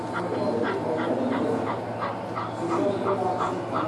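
Model steam locomotive's sound unit chuffing steadily, about four chuffs a second, as the train runs slowly along the layout, over a low steady hum.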